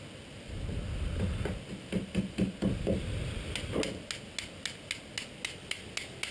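A low rush of air with a few irregular knocks, then from about halfway a fast, even run of sharp clicks, about four a second.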